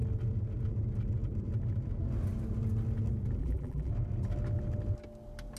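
Strong storm wind buffeting the microphone: a loud, gusty low rumble that drops off suddenly about four and a half seconds in.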